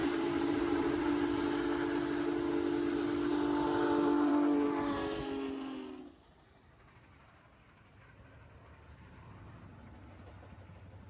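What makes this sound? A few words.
steam whistle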